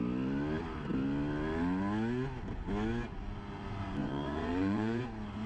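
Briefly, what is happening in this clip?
A 2000 Suzuki RM250 two-stroke motocross engine running under way.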